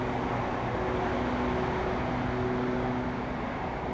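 Steady low mechanical hum over an even hiss of city background noise, with no single event standing out.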